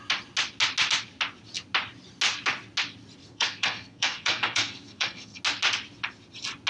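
Chalk writing on a blackboard: a quick, irregular run of sharp taps and short scratches, about four a second, with a longer scrape near the end.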